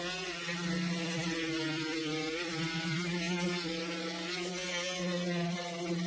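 Electric power sander running steadily as it sands cured thickened-epoxy filler on a fibreglass overhead to level it before cloth goes on. The motor hum wavers slightly in pitch as the sander is pressed against the work, over a constant grinding hiss.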